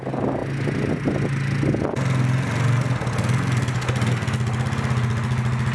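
Utility ATV engine running at low speed, a steady low drone, with an even pulsing beat in the last couple of seconds.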